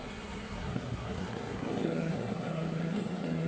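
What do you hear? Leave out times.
A steady engine drone under wind noise on the microphone.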